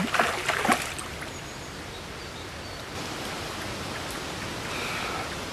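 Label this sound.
water splash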